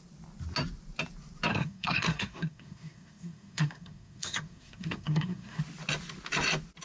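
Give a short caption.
Doors and latches of an old cast iron stove being worked by hand: a run of metal clicks and clanks.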